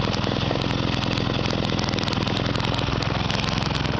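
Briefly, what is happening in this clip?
Honda GC160 single-cylinder four-stroke overhead-cam engine starting.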